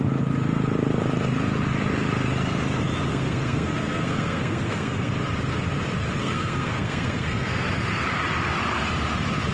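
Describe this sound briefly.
Steady wind and road noise while riding a bicycle on a city street, with motor traffic such as motorcycles in the mix.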